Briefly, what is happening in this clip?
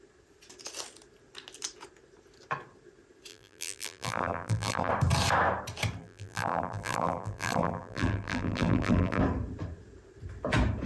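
Chef's knife chopping an onion on a wooden cutting board.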